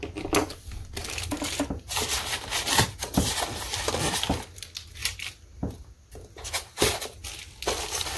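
Clear plastic packaging bags crinkling and rustling as they are handled, in irregular crackles with a few sharp clicks.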